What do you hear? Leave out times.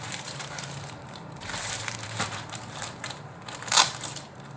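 Plastic packaging crinkling and crackling as a plastic mailer and a clear plastic garment bag are handled and pulled open.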